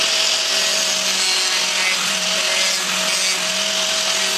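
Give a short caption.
Handheld angle grinder running steadily, its abrasive disc grinding and shaping a small piece of wood into a spatula: a constant motor whine over the hiss of the disc on the wood.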